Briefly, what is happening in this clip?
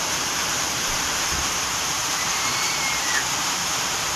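Rain falling steadily: an even hiss with no letup.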